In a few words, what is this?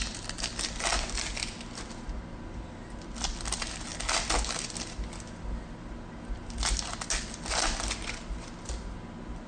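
card pack wrapper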